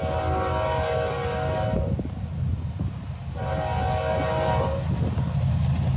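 Approaching BNSF freight train's diesel locomotive sounding its multi-note air horn in three blasts: one of about two seconds at the start, a shorter one about three and a half seconds in, and a third starting near the end. A steady low rumble runs underneath and grows louder as the train nears.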